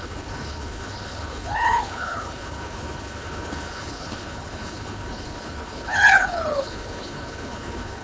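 Domestic cat meowing twice, about one and a half seconds in and again about five and a half seconds in; the second call is longer and slides down in pitch.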